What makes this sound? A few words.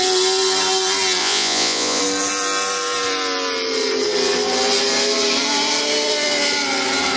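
race car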